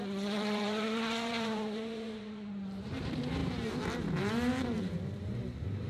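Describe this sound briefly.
Rallycross supercars' turbocharged engines revving hard, the pitch climbing and dropping again and again through gear changes and lifts as cars pass one after another.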